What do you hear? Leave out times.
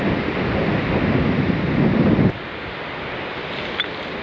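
Loud, steady rushing of a glacial river in white-water rapids.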